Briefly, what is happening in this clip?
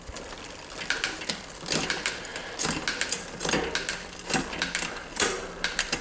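A mountain bike drivetrain, chain running over a Sunrace CSMX3 11-46 10-speed cassette with the crank turned by hand, gives a run of sharp clicks and clunks as the rear derailleur shifts the chain from cog to cog. This is a shift test of the newly fitted cassette.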